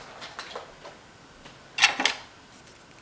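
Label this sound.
stirring mug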